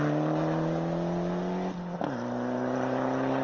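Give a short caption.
Rally car engines accelerating hard through the gears, one car after another.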